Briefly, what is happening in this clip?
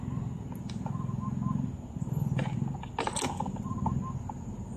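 A low, rough drone throughout.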